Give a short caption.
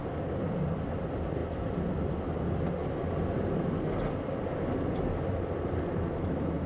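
Toyota 4Runner crawling up a rocky, leaf-strewn dirt trail: engine and tyres rolling over dirt and stones make a steady rumble.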